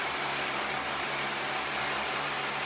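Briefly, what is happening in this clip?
Electric power tool motor running continuously and loudly.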